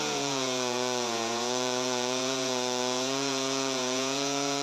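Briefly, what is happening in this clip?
A pole chainsaw runs steadily while cutting into a tree branch.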